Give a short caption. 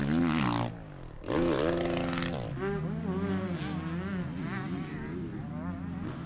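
Honda CRF450 motocross bike's single-cylinder four-stroke engine at full throttle, revving up and dropping off again and again as it is ridden through jumps and corners.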